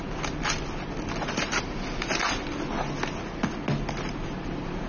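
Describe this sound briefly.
Thin plastic ice-pop wrappers and a polystyrene foam box being handled.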